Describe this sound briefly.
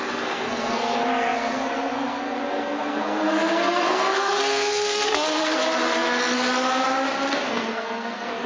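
Porsche 992 GT3 RS's naturally aspirated flat-six, straight-piped with a Soul exhaust, very loud under hard acceleration at high revs. Its note climbs in pitch and drops suddenly at each quick upshift, over three separate pulls.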